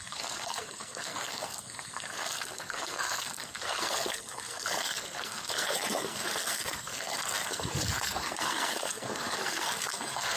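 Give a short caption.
Shallow floodwater flowing and trickling across a dirt path, with scattered light splashes.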